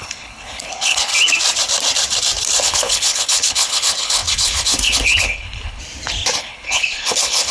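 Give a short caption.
Wood fire crackling loudly in a clay chulha.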